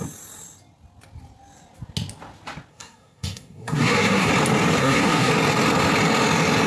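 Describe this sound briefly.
Handheld butane canister torch flame hissing steadily on a copper pipe joint at a refrigerator compressor.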